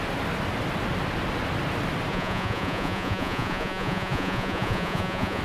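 A steady, even rushing noise with no tones or rhythm, holding one level throughout.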